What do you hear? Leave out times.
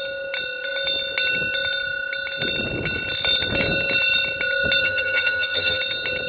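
A Korean temple wind bell (pungyeong) hanging from the eaves, ringing over and over as the wind swings its clapper, so its tones never die away. Strong gusts of wind rush past.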